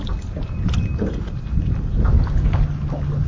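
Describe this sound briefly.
Water lapping around a jon boat and wind rumble on the microphone, with a few clicks and splashes as a small fish is handled over the water.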